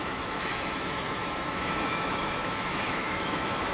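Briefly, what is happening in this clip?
Metal lathe running, with a carbide-insert tool turning a small metal bar: a steady machine hum with high-pitched squeals from the cut that come and go several times.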